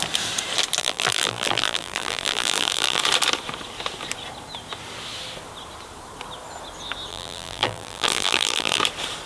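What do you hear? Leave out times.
Plastic bag of shredded cheese crinkling as it is handled, in four short bursts.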